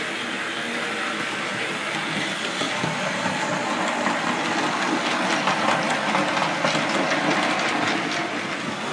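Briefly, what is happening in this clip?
HO-scale model train running on its track: a steady running whirr with fast, fine clicking of the wheels on the rails.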